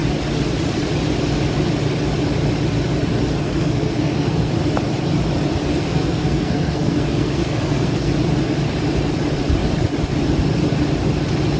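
Steady low outdoor rumble with a constant low hum beneath it.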